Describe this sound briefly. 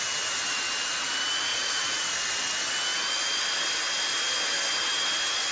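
A rotary hammer drill in drill-only mode (no hammering) turns a 125 mm diamond core bit into a masonry wall to score the circle for a stove-flue hole, with a vacuum cleaner running at the bit. It starts abruptly and gives a loud, steady high whine over a grinding hiss.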